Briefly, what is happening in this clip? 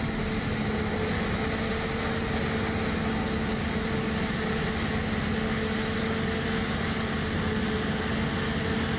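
Combine harvester running steadily while threshing rapeseed: a constant engine and machinery drone with a steady hum.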